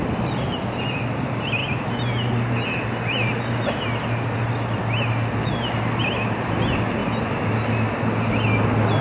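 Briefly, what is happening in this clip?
Outdoor nature ambience.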